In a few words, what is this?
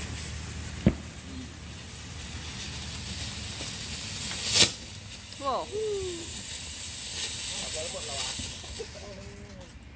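firework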